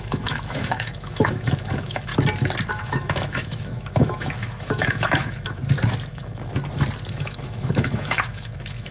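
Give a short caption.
Gloved hand kneading and squishing marinated goat meat in a glass dish.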